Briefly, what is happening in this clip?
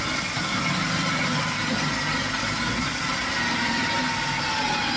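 Electric vegetable grater running steadily as squash is pushed down its feed tube and grated. Its motor whine sinks in pitch several times.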